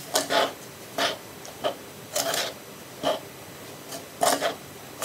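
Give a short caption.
A metal spoon scraping and stirring a dry, crumbly mixture with sugar in a wooden bowl.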